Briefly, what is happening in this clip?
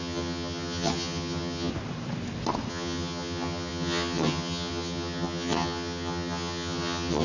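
Tennis ball struck back and forth with rackets in a long rally.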